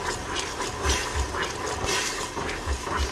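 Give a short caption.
Wooden spoon stirring chopped garlic through bubbling sugar syrup in a stainless steel pot, in irregular scraping strokes against the pot, with the syrup sizzling and a few soft knocks.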